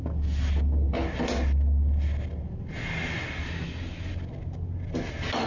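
A go-kart clutch being slid by hand onto an engine's output shaft over a long key: metal scraping and clunking, with a sharp click near the end.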